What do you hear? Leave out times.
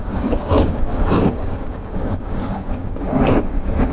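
Riding noise from an e-bike rolling along a concrete sidewalk: a steady low wind rumble on the microphone, with scattered knocks and rattles from the bike going over bumps and pavement joints.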